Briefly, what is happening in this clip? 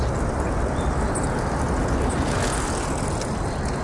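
Steady low rumble of distant road traffic, with a few faint, very high chirps over it.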